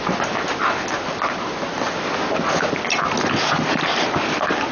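A husky puppy and a Border terrier puppy play-fighting: short whimpers and panting over irregular scuffling sounds.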